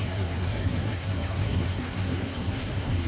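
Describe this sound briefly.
Pontiac 428 V8, bored .030 over, idling steadily.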